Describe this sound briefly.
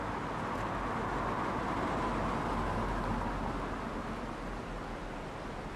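A vehicle passing by.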